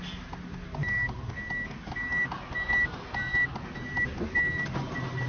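Car warning buzzer beeping at one steady high pitch, about one and a half beeps a second, starting about a second in, over a low hum.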